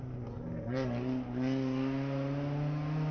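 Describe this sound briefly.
Honda Civic EG6 Group A touring car's 1.6-litre four-cylinder VTEC engine, driven hard: it revs up and drops back through gear changes and braking, its pitch rising and falling several times as the car passes by and drives away.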